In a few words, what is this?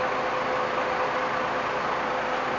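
bus engine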